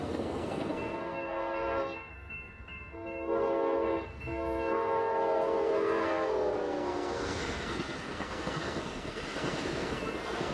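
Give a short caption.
Diesel locomotive's multi-note chord air horn sounding a series of blasts.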